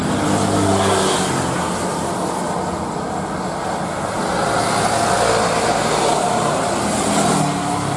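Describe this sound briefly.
Airbus A320-214's twin CFM56-5B turbofan engines at takeoff thrust as it races down the runway and lifts off.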